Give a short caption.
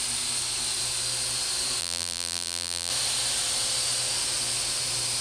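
Parrot AR.Drone 2.0 quadrotors flying: their electric motors and propellers give a steady high-pitched whir, which swells slightly in loudness now and then.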